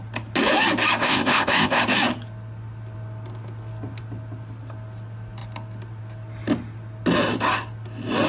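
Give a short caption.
Metal hand file rasping back and forth across a 9-carat yellow gold ring held against a wooden bench peg, cutting a groove around the soldered joint ready for laser welding. It comes in several spells of quick strokes with short pauses between them.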